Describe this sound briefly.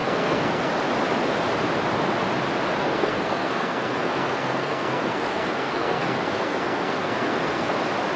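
Baltic Sea surf on a sandy beach: small waves washing ashore, heard as a steady, even rush without distinct breaks.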